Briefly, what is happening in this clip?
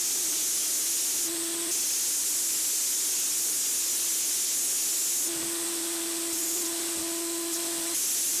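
Sandblasting cabinet's blast gun spraying abrasive in a steady loud hiss of air and grit, with a low steady tone that grows louder several times.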